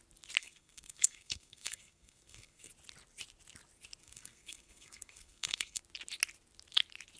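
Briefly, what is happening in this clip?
Hands massaging lotion into a hand and wrist close to the microphone.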